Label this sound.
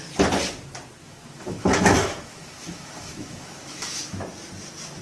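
thump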